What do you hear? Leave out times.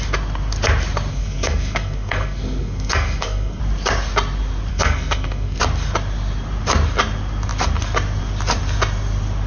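Kitchen knife slicing green chillies on a wooden cutting board.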